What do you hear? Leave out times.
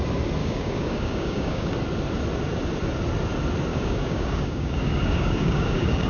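R179 subway car in motion, heard from inside the car.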